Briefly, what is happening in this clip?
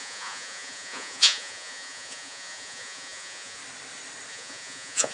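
Hand soldering with an electric soldering iron at a table.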